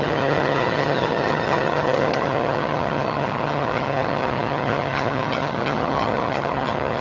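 Double-stack freight train cars rolling past on steel rails: a steady rumble of wheels, with faint clicks in the second half as wheels cross rail joints.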